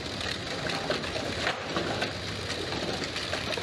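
Automated sorting and packing machinery running: a dense, continuous clatter of many small rapid clicks and rattles over a steady high hiss.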